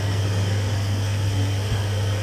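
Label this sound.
hum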